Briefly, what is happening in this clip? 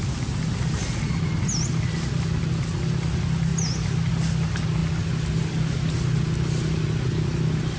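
Steady low motor hum, like an engine running nearby.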